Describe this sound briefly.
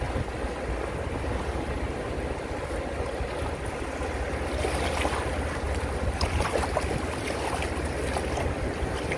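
Small ocean waves washing in over rocks and sand.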